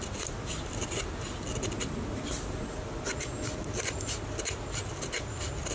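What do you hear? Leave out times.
Survival Lilly APO-1 fixed-blade bushcraft knife shaving curls off a feather stick: a string of short, sharp scraping strokes at an uneven pace.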